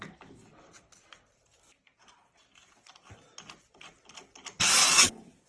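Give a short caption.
Workbench handling noises from engine assembly: scattered light clicks, knocks and rubbing of metal parts and tools.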